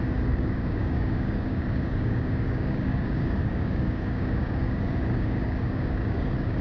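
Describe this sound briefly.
BMW R1250GS Adventure's boxer-twin engine running at a steady cruise, its pitch holding constant, under a steady rush of wind and road noise on a front-mounted action camera.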